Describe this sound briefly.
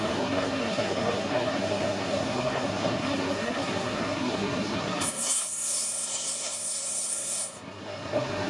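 Metal lathe running under power while a turning tool takes a cut along a bar: a steady machine hum with one steady tone.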